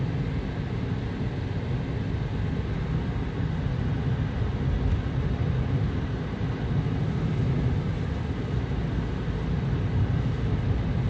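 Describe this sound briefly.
Steady low rumble inside a moving car's cabin: road and wind noise while driving through a sandstorm.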